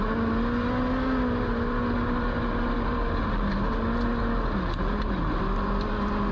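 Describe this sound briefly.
Dwarf car's motorcycle-derived engine heard from inside the cockpit on hot laps around a dirt oval: it pulls steadily, dips and comes back several times as the driver lifts for the corners.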